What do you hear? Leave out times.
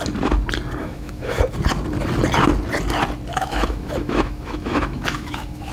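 Refrozen humidifier frost being bitten and chewed: a dense, continuous run of crisp, sharp crunches close to the microphone.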